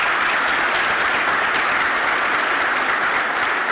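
Audience applauding, a dense even clapping.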